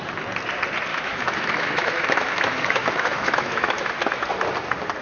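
Audience applauding with many hands clapping. It swells to its loudest about two to three seconds in and dies away near the end.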